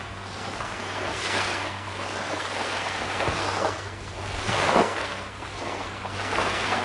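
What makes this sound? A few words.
lake waves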